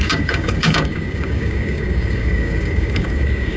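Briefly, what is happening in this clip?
Metal clinks and knocks of a Harbor Freight swivel trailer jack and its steel mounting brackets being handled and fitted against a steel trailer tongue.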